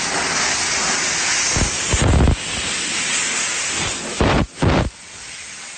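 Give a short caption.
Compressed-air dust removal gun blowing: a loud, steady hiss of air.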